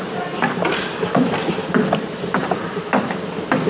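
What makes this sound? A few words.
footsteps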